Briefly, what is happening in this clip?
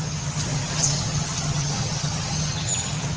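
Outdoor ambience: a steady low rumble with about six short, high bird chirps scattered through it and a few faint clicks.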